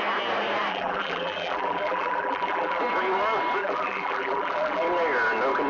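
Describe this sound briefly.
CB radio receiver on channel 28 picking up skip: several stations transmitting over one another, a jumble of garbled, overlapping voices. Steady heterodyne whistles sit on top, changing pitch several times as carriers key up and drop, so the channel is doubled and blocked.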